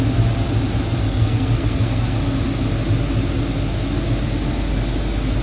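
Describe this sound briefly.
Steady interior rumble and low hum of a Hyundai Rotem E32000 electric commuter train car, with an even hiss over it.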